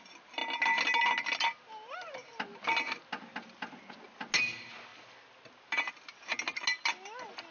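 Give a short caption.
An engine idles steadily.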